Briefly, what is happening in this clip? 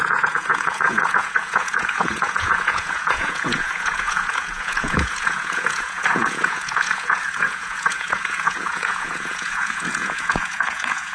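Underwater reef ambience: a steady dense crackle of tiny clicks, typical of snapping shrimp, with a few louder knocks.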